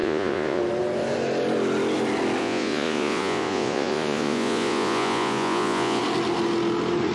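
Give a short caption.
Several V8 Thunder Stock race cars running together in a dirt-track heat race, a steady loud pack of engine sound whose overlapping pitches slowly rise and fall as the cars go around.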